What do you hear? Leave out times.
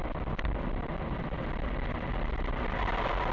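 Steady road and engine rumble of a moving car, heard from inside the cabin through a dashcam microphone.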